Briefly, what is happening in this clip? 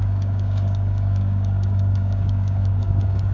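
Motorboat engine running with a steady low drone, a fast, even ticking laid over it.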